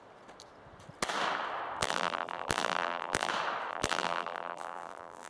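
Five shots from a North American Arms mini revolver, fired evenly about two-thirds of a second apart, each followed by a fading echo.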